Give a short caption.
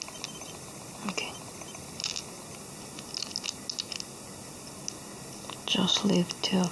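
Small plastic model-kit parts handled between fingers, giving scattered sharp clicks and light scratching as a part is worked toward its hole.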